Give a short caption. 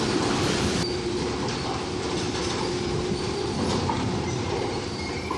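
Sawmill log conveyors running: a chain-driven log trough carrying logs on steel plate, a steady mechanical clatter with a thin high whine.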